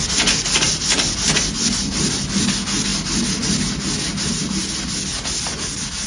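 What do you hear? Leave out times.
Hand wet-sanding.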